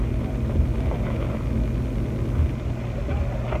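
A steady low hum with a constant background hiss, unchanging throughout.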